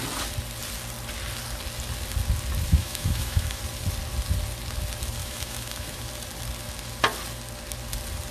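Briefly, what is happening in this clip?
Diced onion, celery and peppers sizzling on a hot Blackstone steel flat-top griddle.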